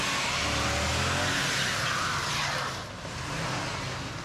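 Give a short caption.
Dodge Ram 1500 pickup's engine revving hard as the truck pulls forward, with a loud rushing hiss of the rear wheel spinning on dirt and grass.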